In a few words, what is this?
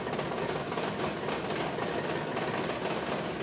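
slot machine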